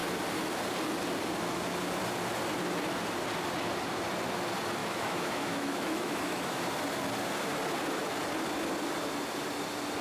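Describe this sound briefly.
An MTR M-Train electric multiple unit, running empty as a non-passenger service, goes through a metro station platform without stopping.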